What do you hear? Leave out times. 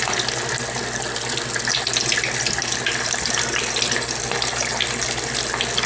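Flour-dredged chicken deep-frying in hot oil in a pot: a steady sizzle with scattered crackles and pops.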